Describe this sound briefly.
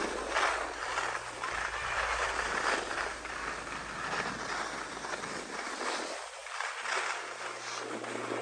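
Skis sliding and scraping over soft snow on a downhill run, a hissing scrape that swells and fades with each turn.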